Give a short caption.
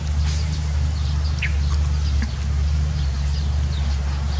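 Steady low motor-like hum, with short high chirps scattered over it, like birds.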